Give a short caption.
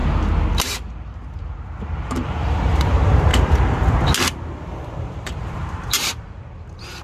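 Several sharp clicks and knocks of hands and tools working on a lawn tractor's plastic engine cover, over a low steady hum.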